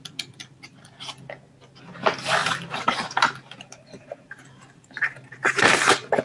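Construction-paper volcano model rustling and crinkling as it is handled, in two bursts about three seconds apart, with a few light clicks before them.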